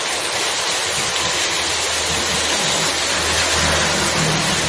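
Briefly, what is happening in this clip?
Heavy rain pouring steadily onto a wet street. Motor scooters ride through the downpour.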